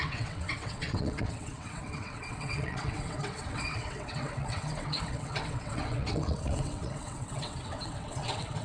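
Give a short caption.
Vehicle engine and road noise heard from inside the cab while driving at highway speed: a steady low rumble.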